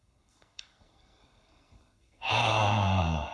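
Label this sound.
sigh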